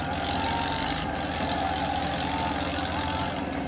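Tractor's diesel engine running steadily at low revs, with a crowd shouting over it.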